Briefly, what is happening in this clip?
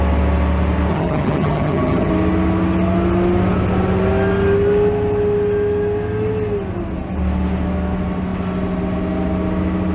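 2005 New Flyer C40LF CNG transit bus heard from inside the cabin while under way.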